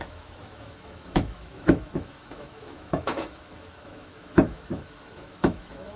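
Heavy butcher's cleaver chopping meat on a round wooden chopping block: about ten sharp chops at an uneven pace, some in quick pairs.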